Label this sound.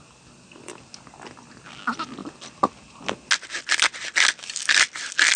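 eating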